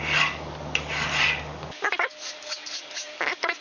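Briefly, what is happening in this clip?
Hand file rasping across a metal bicycle brake lever held in a bench vise, in separate push strokes.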